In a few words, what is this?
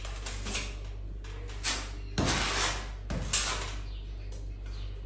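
filling knife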